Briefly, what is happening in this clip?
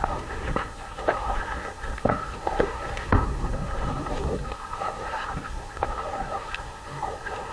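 Kayak paddle strokes dipping and splashing in calm water, irregular and repeated.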